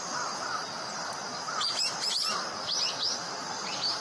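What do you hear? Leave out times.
A steady insect chorus, with wild birds calling over it.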